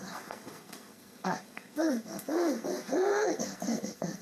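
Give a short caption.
Baby babbling.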